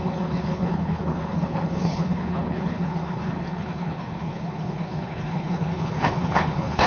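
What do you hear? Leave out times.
Tata Hitachi crawler excavator's diesel engine running steadily under load while it digs, with a hydraulic whine that comes and goes and shifts in pitch as the boom and bucket move. Three sharp knocks stand out.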